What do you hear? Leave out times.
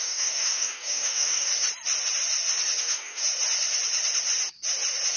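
Insects droning in a loud, high, hissing buzz.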